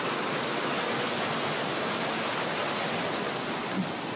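Rushing water of a rocky stream, a steady hiss of rapids that slowly fades a little. A single short knock about three and a half seconds in.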